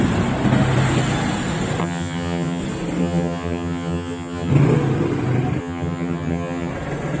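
Traffic noise: a motor vehicle's engine running nearby, swelling louder about half a second in and again around four and a half seconds in.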